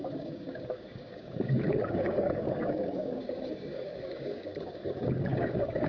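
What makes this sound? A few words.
water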